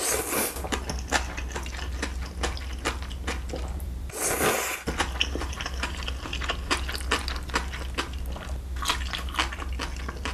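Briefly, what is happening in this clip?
Close-up wet eating sounds: a person slurping cold milmyeon wheat noodles out of their broth and chewing, with about half a dozen loud slurps spread through. A steady low hum runs underneath.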